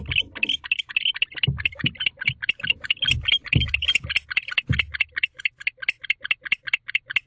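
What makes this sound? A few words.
barn owl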